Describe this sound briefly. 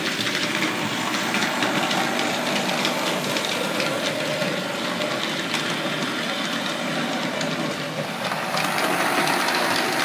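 HO-scale model train running on its track: a steady running whirr with fast, fine clicking of the wheels on the rails.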